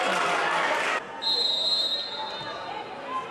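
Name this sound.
crowd cheering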